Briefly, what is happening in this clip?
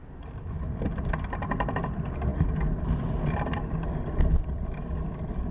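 Bicycle setting off from a stop: a few sharp clicks.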